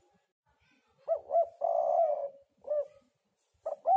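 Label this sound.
dove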